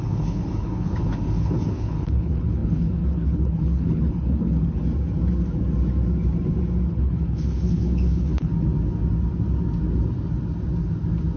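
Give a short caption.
Passenger train running: a steady low rumble of the carriage in motion, with a thin steady whine and a few faint clicks over it.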